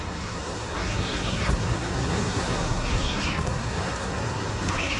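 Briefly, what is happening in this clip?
Waves breaking and washing against a rock wall, with wind buffeting the microphone, and occasional short clicks and knocks over the steady surf.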